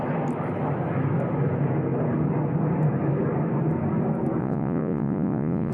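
Jet engines of a flight of three Eurofighter Typhoon fighters passing overhead: a loud, steady rumbling rush of noise that does not let up.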